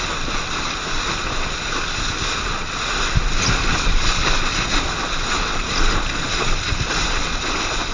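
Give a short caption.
Steady rush of water and wind with a towboat's engine running.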